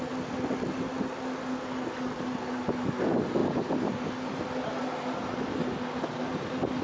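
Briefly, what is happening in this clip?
Bicycle riding along a city street with traffic: road and wind noise, a steady low hum, and frequent light rattles and knocks.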